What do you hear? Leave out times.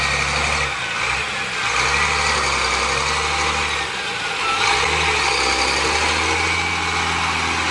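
Diesel engine of a loaded Peterbilt log truck running as the truck drives up and past, growing louder.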